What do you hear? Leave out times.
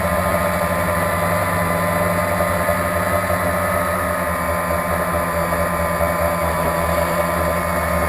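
Blade 350 QX quadcopter's four electric motors and propellers humming steadily, heard up close from the drone itself; the pitch shifts slightly now and then as it holds and turns.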